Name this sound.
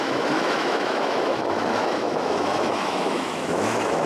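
rally car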